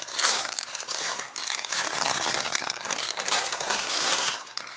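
Plastic clothing packaging crinkling and rustling as it is handled and pulled about, an irregular crackle that eases off near the end.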